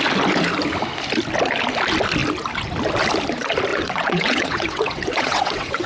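Water splashing and dripping around a kayak as the paddle is worked, an irregular run of small splashes and light knocks.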